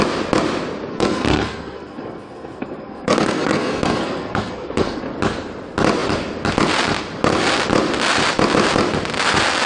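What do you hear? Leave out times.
Pangu Fireworks 'Mad Max' 144-shot, 25 mm consumer firework cake firing in rapid succession.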